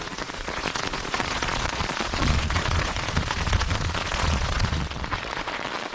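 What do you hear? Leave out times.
Steady rain falling on a wet stone path and vegetation.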